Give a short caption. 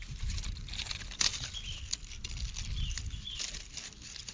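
Dry leaves and twigs rustling and crackling, with many small snaps and clicks in quick succession. A few short, high chirps come through now and then.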